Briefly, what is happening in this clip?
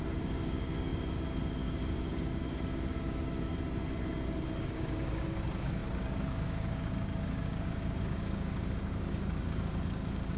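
Westland Scout helicopter in flight: the steady high whine of its Rolls-Royce Nimbus turboshaft over the fast, even beat of the rotor blades.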